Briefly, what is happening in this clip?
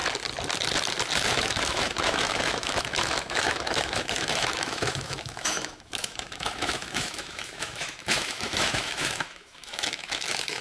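Packaging being handled and crumpled: an irregular, continuous crinkling and rustling.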